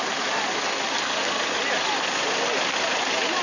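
Steady hubbub of a crowd, many voices overlapping in the background with no single speaker standing out.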